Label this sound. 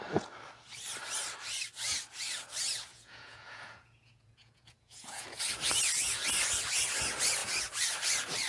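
handling noise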